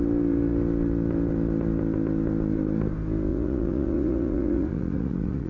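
Bajaj Pulsar NS200's single-cylinder engine running loud at a low, steady road speed through an exhaust with its dB killer removed, a wild loud open note. A few light clicks sound between one and three seconds in, and the engine eases off near the end.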